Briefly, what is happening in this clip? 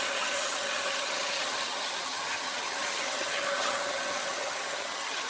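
Heat gun with a narrow nozzle running steadily: a hiss of blown air over a constant motor whine, as it heats and shrinks the adhesive overlap of wrap-around heat-shrink tubing.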